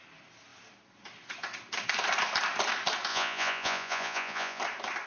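Audience applauding: a few claps start about half a second in, quickly swell into full applause, and then slowly thin out.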